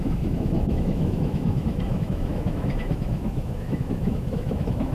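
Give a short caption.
LMS Black Five 4-6-0 steam locomotive running light engine, heard at a distance as a steady rumble of exhaust and wheels on the rails.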